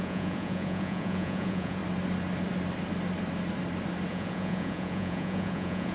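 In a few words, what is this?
truck engine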